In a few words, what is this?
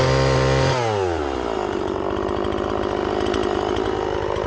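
chainsaw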